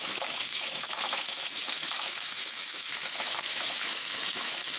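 Pelmeni sizzling steadily in melted butter in a frying pan as they are poured in from a plastic bag, with scattered small clicks as the dumplings drop onto the pan.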